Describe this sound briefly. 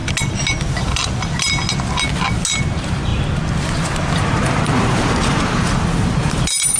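Steel bow shackles and a snatch block clinking as they are handled and fitted to a tree trunk protector strap while rigging a double-line winch pull: a scattered series of sharp metallic clicks over a steady low background rumble.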